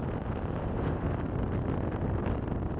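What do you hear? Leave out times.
Steady low rumble of a car driving: road and engine noise, with wind on the microphone.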